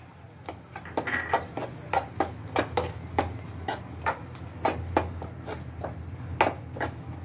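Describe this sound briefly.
A metal spoon knocking and scraping against a cooking pan.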